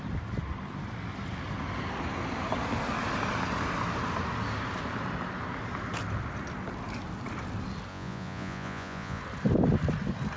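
Street traffic noise swelling and fading as a vehicle passes. Near the end comes a single loud knock with a rattle as a bicycle pulling a trailer loaded with bagged cans rides by close.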